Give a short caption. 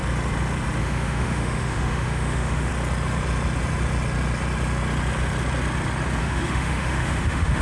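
Motor scooter engine running at riding speed under steady wind and road noise.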